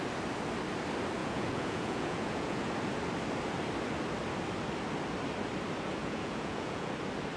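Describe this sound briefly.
Steady, unbroken rush of moving water: surf breaking and tidal water surging at a river mouth.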